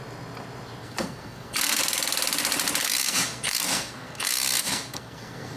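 Cordless Milwaukee M18 impact wrench hammering a sway bar link nut snug, not to full torque: a run of rapid strikes lasting about a second and a half, then two short bursts.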